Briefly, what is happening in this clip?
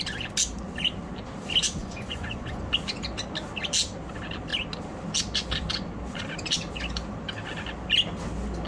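Budgerigars chirping and chattering.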